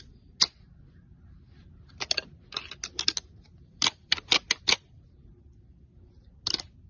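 Scattered sharp clicks and snaps of hunting gear being handled close by, some single and some in quick runs of three or four.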